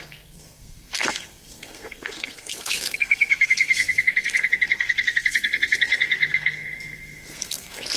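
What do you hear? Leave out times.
Outdoor wildlife ambience.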